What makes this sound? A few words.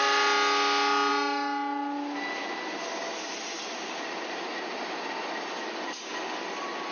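train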